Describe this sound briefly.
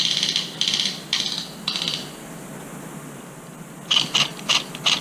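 Airsoft gun fire.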